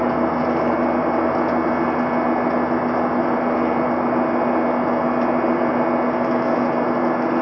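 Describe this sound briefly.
Steady cabin drone of a Boeing 737-900 heard from inside the cabin: the hum of its CFM56-7B engines and the rush of air, with a few steady tones running through it and no change in level.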